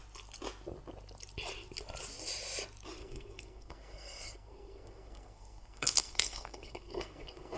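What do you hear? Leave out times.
A person chewing and crunching mouthfuls of spicy green papaya salad with raw leafy greens: a steady run of crisp crunches and chewing noises.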